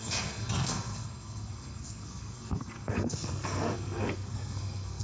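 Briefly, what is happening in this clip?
Automatic tunnel car wash running, heard from inside a car going through it. A steady low hum runs under sharp knocks and a few swishing rushes.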